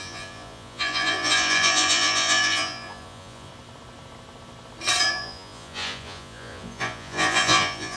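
Metal hardware clinking and rattling against a steel IV pole as it is handled and fitted at the top of the pole. A dense ringing rattle about a second in lasts about two seconds, followed by several shorter clinks later on.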